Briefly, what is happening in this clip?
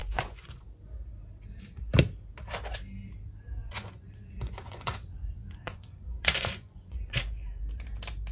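Plastic Lego bricks clicking and clattering as they are handled and pressed together, in irregular sharp clicks with a few louder snaps.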